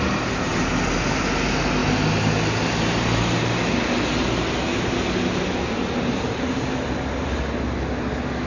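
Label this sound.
traffic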